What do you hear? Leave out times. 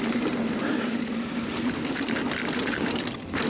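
Full-suspension mountain bike (2021 Scott Spark 970) riding down a dirt trail: a continuous rush of tyre and trail noise with a steady stream of rattles and knocks as the bike goes over bumps and roots.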